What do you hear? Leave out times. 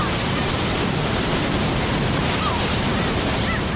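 Water rushing and splashing past a moving boat, with wind.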